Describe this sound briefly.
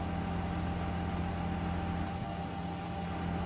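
Concrete pump truck's engine and hydraulics running with a steady drone and a constant hum while its boom is being raised.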